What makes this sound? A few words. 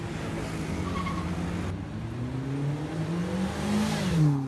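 car exhaust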